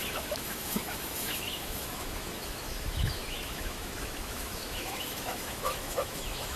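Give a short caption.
Golden retriever digging in sand, its front paws scraping the sand.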